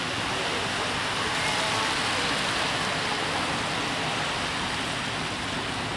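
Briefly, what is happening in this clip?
Steady rain on a city street, with traffic hissing past on the wet road.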